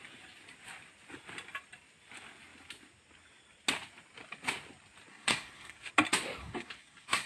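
Irregular sharp snaps and cracks with rustling, a dozen or so from about three and a half seconds in, as a person climbs through branches and bark onto a fallen tree trunk.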